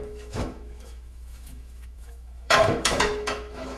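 Sheet-metal tractor cowl knocking and scraping against the dash panel as it is set in place, with a quick cluster of metal clunks and rattles near the end.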